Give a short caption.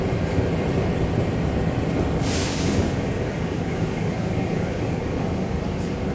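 Steady low rumble of subway trains standing at a platform with their doors open.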